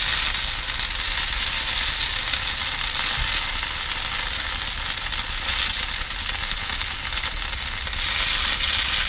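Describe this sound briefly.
Broccoli and cauliflower fritter mixture frying in coconut oil in a hot frying pan: a steady sizzle that swells a little now and then, with a few light clicks.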